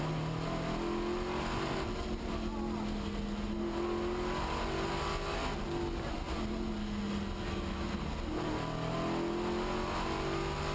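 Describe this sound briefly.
Holden LX Torana's 355 stroker V8 heard from inside the cabin at rally stage pace, its pitch climbing through the gears and dropping back again and again as the car accelerates, lifts and brakes.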